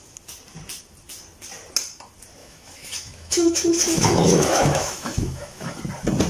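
Golden retriever puppy vocalising: a few short whimpers about three and a half seconds in, then a louder rough, noisy stretch of a couple of seconds, with faint clicks before it.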